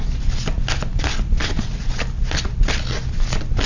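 A deck of tarot cards being shuffled by hand: an irregular run of quick, crisp card flicks and snaps, several a second.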